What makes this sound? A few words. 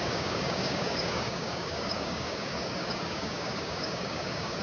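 background noise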